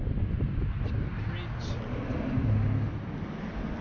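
City street sound with steady traffic running, and a man's voice talking over it.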